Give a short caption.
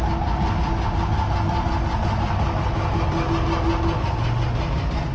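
A vehicle engine running nearby: a steady low rumble with a steady hum over it.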